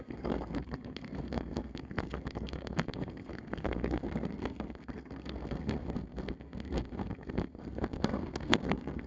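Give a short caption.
Wind buffeting the microphone as a steady low rumble, with frequent irregular clicks and knocks throughout.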